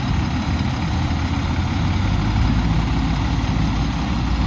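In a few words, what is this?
wheel loader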